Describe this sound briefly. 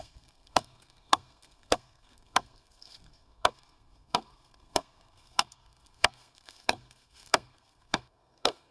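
Hatchet chopping into a fallen dead branch.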